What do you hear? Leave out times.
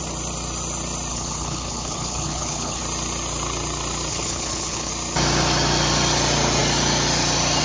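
Wood-Mizer LT15 portable bandsaw mill running, its engine humming steadily while the band blade cuts through a log with a hissing sawing noise. The sound changes abruptly several times, louder in some stretches and quieter in others.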